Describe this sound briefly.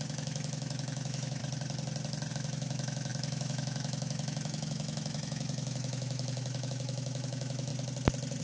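Small homemade Manson hot-air engine running fast.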